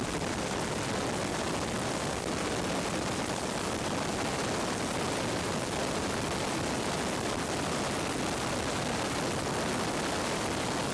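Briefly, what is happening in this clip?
Loud, steady rush of a vehicle running at speed, with wind on the microphone and no clear engine pitch standing out.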